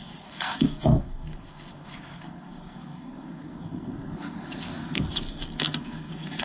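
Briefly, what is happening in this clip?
Steel parts of a disassembled Plomb ratchet (handle, toothed gear, cover plate) knocking and clinking as they are handled and set down.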